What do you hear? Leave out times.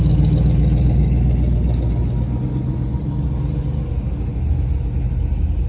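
Classic American cars' engines and exhausts as the cars drive slowly past one after another.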